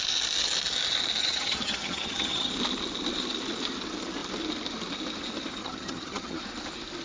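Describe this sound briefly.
Live-steam garden railway locomotive running past: a hiss of steam and a rumble of the train on the rails.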